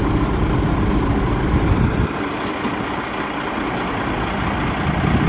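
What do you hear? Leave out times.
Heavy truck's diesel engine running to power its truck-mounted hydraulic crane as a shipping container is lifted and lowered.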